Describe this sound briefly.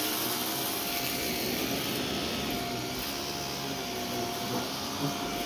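Shark Navigator vacuum running with its brushroll spinning, crackling and crunching as it sucks up crunchy debris. A steady motor hum sits under a constant scatter of clicks.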